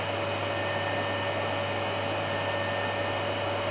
Luttons, UK - a vacuum cleaner ...
A vacuum cleaner ... recorded with Olympus LS 11 integral mics ... love the wind down of the motor when it is switched off ...